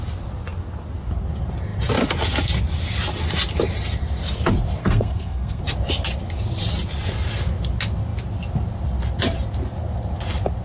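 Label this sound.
handling noise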